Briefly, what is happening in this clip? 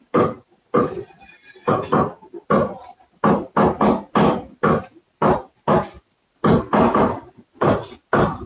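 Stylus knocking and tapping on a pen tablet as handwriting goes on.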